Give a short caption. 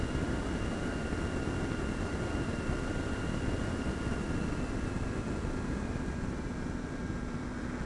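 Electric motor and propeller of an E-flite Pitts model biplane, heard from a camera on board.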